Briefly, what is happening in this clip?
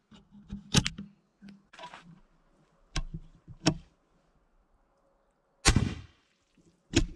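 A .300 Rook Martini-type falling-block rook rifle by W. Wallas of Wigton firing several sharp shots spread through the clip, each with a short ringing tail. Quieter metallic clicks and knocks come between the shots as the falling-block action is worked to reload.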